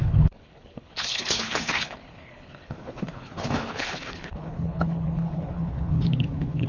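Car tyre rolling over crushed crackers on asphalt: two short bursts of crunching and crackling, about a second in and again near four seconds in. After that a car's engine running low, with a few small clicks.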